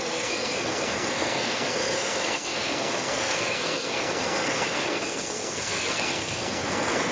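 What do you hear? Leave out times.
Double-stack intermodal container cars of a freight train rolling past close by: a steady, loud rumble of steel wheels on rail, with faint wheel squeal and a few brief knocks.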